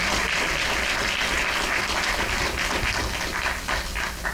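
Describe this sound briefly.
Audience applauding in a hall.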